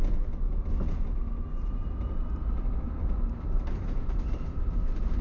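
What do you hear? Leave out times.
Interior of an Optare MetroDecker EV electric double-decker bus in motion: a steady low rumble from the ride and road, with a faint whine that drifts up and down in pitch and light rattles of the body.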